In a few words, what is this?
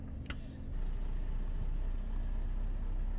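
truck engine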